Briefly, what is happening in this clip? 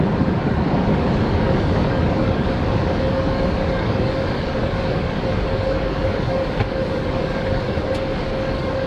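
Automatic car wash dryer blowers running, heard from inside the car.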